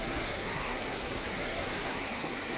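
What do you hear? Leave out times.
A mountain stream rushing over rocks and fallen logs, a steady, even rush of water.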